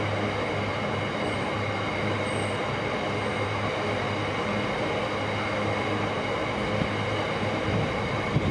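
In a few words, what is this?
freight train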